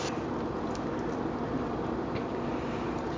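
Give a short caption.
Fresh orange juice squeezed by hand into a hot pan of oil, garlic and sugar.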